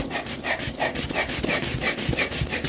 Sound effects > Objects / House appliances
OBJMed-Samsung Galaxy Smartphone, CU Rapid Blood Pressure Cuff Air Pumps, Quick Release Nicholas Judy TDC
Rapid blood pressure cuff air pumps and a quick release. Recorded at Cold Harbor Family Medicine.
air, Phone-recording, quick, foley, release, rapid, pump, blood-pressure-cuff